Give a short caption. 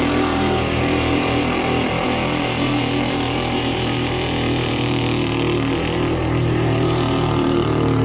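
A pulling vehicle's engine running hard under load as it drags the weight sled down the track.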